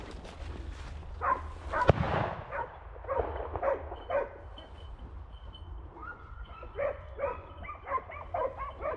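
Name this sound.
dog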